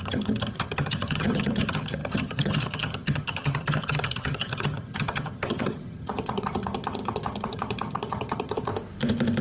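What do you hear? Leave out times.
Typing on 65% mechanical keyboards as a sound test, in several short takes with brief pauses between them. It starts on an ROG Falchion with Cherry MX Red linear switches. In the last part it is an ROG Falchion Ace with pre-lubed ROG NX Red switches, bottom foam and a metal plate, which gives a bright but fine typing sound.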